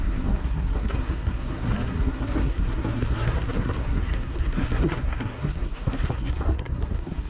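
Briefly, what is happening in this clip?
Wind buffeting the action camera's microphone over the rumble of mountain-bike tyres on a dirt trail during a fast descent, with scattered rattles and knocks from the bike on the rough ground.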